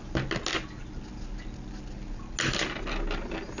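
A few short, sharp knocks on the tabletop: two light ones under a second in and a louder one about two and a half seconds in.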